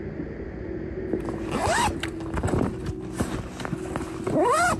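Zipper on a black fabric bag being pulled twice, each pull a quick rasp that rises and falls in pitch, the second louder, with rustling and small clicks of the bag being handled between the pulls.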